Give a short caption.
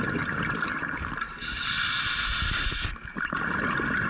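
Scuba diver breathing through an open-circuit regulator underwater: a hissing inhale.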